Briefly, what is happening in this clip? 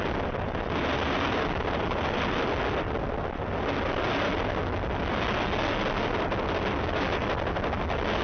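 Freight train cars passing at close range: a loud, steady rumble and rush of wheels on rail, with wind from the passing cars buffeting the microphone.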